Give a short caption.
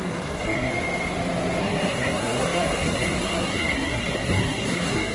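Siemens-built Kaohsiung MRT electric train pulling out of an underground station behind platform screen doors: a steady rumble.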